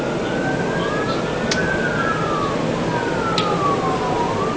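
Emergency vehicle sirens wailing in slow rising and falling sweeps. Two sirens overlap, faint over steady background noise.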